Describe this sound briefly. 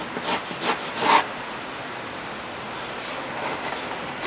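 Pen nib scratching across paper in quick, short strokes, the sound of hatching lines being inked, coming in runs with quieter pauses between.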